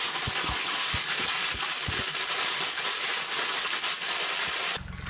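Plastic zip-top bag crinkling and rustling as fish fillets are shaken in a flour-and-spice breading mix, with many sharp crackles. About four and a half seconds in it cuts off abruptly to the steady low hiss of a propane camp-stove burner.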